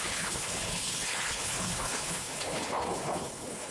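Steam hissing steadily in a steam locomotive's cab as the train gets under way, with a couple of short knocks about three seconds in.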